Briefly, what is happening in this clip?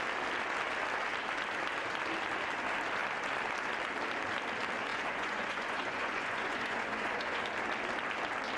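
Audience applauding steadily, a sustained dense clapping from a full hall.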